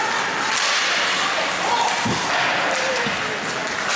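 Ice hockey play in a rink: a few sharp clacks of sticks and puck and a heavier thump about two seconds in, over steady rink noise, with faint shouting voices.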